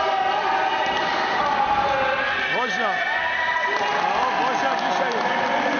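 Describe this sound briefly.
A basketball being dribbled on the wooden floor of a sports hall, under the voices of players and spectators during play.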